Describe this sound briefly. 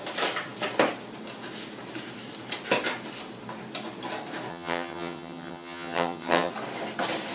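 Cardboard box being opened and a plastic lightbulb camera lifted out of its packaging: scattered scrapes, taps and rustles of handling.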